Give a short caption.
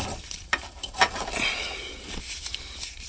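Small scattered clicks and taps of a screwdriver prying the tangs on plastic fuel-line retaining clips and pushing the clips off the fuel pump module's plastic line fittings, with gloved hands handling the parts.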